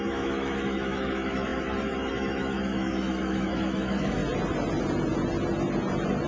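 Motorboat engine running steadily while underway, a constant even drone over a rush of noise.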